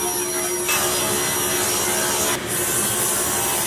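Table saw running, ripping a red oak board to width, heard as a faint steady hum mixed low.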